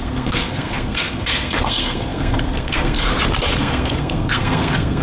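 Stiff plastic wall panels of a folding mini photo studio box being unfolded and handled: irregular rustling, tapping and clicking of plastic, with one sharper click about three seconds in.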